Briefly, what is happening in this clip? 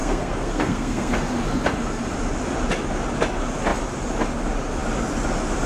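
Double-decker passenger coaches of a departing train rolling past at low speed, their wheels clicking irregularly over rail joints.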